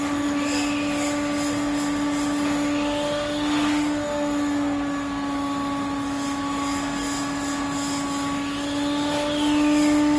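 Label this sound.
fly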